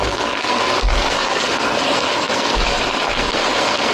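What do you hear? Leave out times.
A pot of pinakbet vegetables and chicken in shrimp-paste sauce sizzling on the stove, a steady hiss with small crackles.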